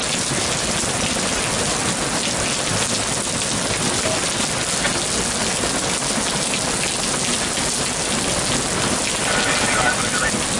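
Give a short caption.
Heavy rain falling steadily in a thunderstorm, an even downpour with no thunder.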